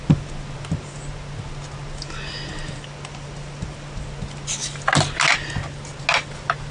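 Sharp plastic clicks and taps from handling ink pads and a clear acrylic stamp block: a cluster of loud clicks about four and a half seconds in, then a quick run of lighter taps, over a faint steady hum.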